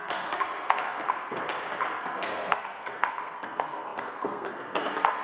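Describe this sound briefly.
Table tennis multiball drill: a fast, steady stream of celluloid-type plastic balls clicking off the table and the bats as one ball after another is fed and returned.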